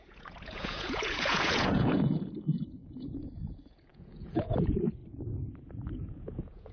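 Muffled water noise from an action camera moving underwater: a rushing swell that builds to its loudest about one and a half seconds in, then low sloshing and gurgling with two sharp knocks near the middle.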